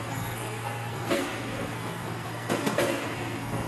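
Semi-automatic PET bottle blow-moulding machine running, a steady low hum with a haze of factory noise, broken by a few short sharp noises about one and a half seconds in and again near three seconds.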